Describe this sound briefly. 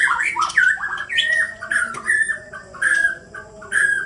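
Two caged white-rumped shamas (murai batu) singing against each other in a competitive bout: fast, varied phrases of whistles, harsh squawks and clicking notes, broken by short pauses.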